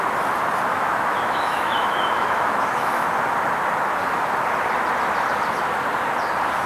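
Steady outdoor background hiss, with a bird chirping briefly about one and a half seconds in.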